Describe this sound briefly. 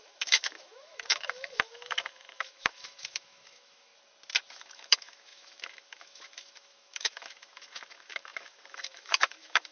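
Metal-on-metal clinking and rattling: electrical cable, wire ends and pliers knocking against a thin aluminium sheet panel and steel octagonal electrical boxes, in many sharp, irregular clicks while the cable is fed into the boxes and the wires are worked with pliers.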